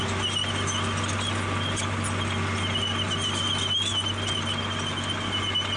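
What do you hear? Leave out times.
Komatsu D58E crawler dozer's diesel engine running under load.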